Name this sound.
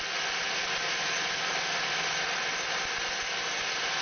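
lathe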